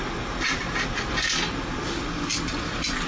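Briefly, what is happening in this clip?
Blue crab being put into a stainless-steel steamer pot.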